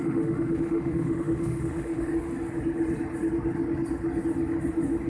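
Jet airliner cabin noise while taxiing: the engines at low taxi power give a steady hum with one held tone, over a low rumble from the rolling aircraft.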